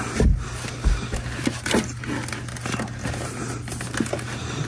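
Hands handling and posing a sixth-scale He-Man action figure: a few light knocks of plastic parts in the first two seconds, then quieter rustling and one more soft knock near the end.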